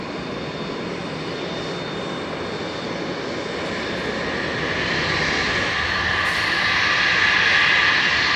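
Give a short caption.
Twin turbofan engines of a Cessna UC-35D Citation Encore whining steadily at low thrust as the jet taxis.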